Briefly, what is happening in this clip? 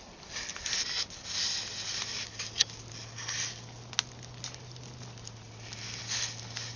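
Fire burning in a metal burn barrel: uneven crackling and hissing with three sharp pops, over a steady low hum.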